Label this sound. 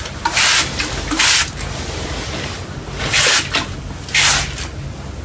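spray bottle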